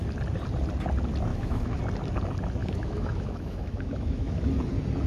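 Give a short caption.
Coconut-milk fish curry simmering in a wok, a steady bubbling with many small pops.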